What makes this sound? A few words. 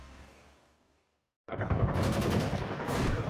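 gunfire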